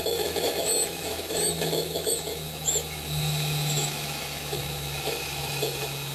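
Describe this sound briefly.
Tit nestlings stirring inside a wooden nest box: scattered scratchy rustling as the chicks shift in the nest material.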